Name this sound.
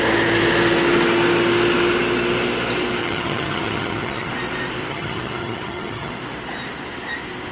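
bus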